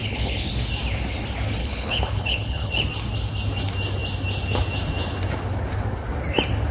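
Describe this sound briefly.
Small wood fire crackling faintly in a folding steel fire pit, with a few scattered pops. Distant bird chirps and a low steady rumble lie underneath.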